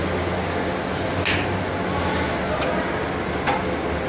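MI-cable capacitor-discharge and TIG welding machine cycling through a stress test: a steady low hum with three sharp snaps, the loudest about one and a half seconds in and two fainter ones later.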